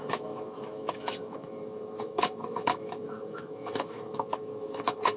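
Scattered light clicks and taps, about ten in all, of peeled boiled plantains being handled and set into a ceramic bowl, the loudest a little past four and a half seconds in. A steady low hum runs underneath.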